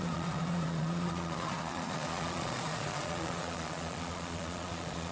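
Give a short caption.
Chiltern Railways Class 165 Turbo diesel multiple unit pulling out of the platform.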